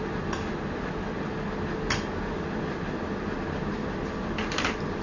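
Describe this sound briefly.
A metal palette knife clicking and scraping a few times against the frosted cake board and metal turntable while excess buttercream is trimmed off.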